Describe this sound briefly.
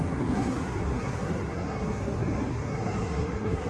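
Container freight train rolling past, its wagons' wheels running over the rails with a steady clatter.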